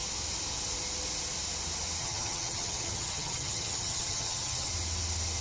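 A chorus of cicadas buzzing in a steady, high-pitched drone, with a low rumble underneath.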